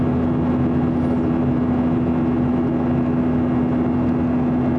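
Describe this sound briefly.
Cabin noise of a Boeing 737-800 airliner in flight: a steady drone of its CFM56 turbofan engines and airflow with a constant low hum.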